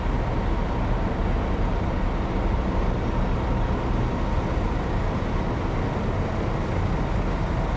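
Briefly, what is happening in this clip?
Idling coach engines, a steady low drone under a constant hiss.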